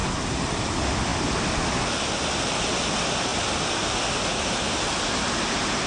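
River rapids: whitewater pouring over rocks, giving a steady, even rush of water.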